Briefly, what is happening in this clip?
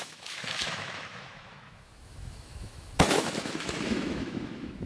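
Three hunting rifle shots.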